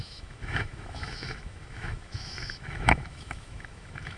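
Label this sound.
wind noise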